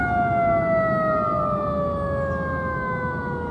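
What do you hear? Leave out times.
Fire-rescue vehicle siren wailing.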